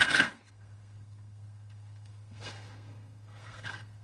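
A mouse moving inside a 3D-printed plastic exercise-wheel mouse trap: faint scratching and rustling about two-thirds of the way in and again near the end, over a steady low hum. A brief scrape comes in the first half second.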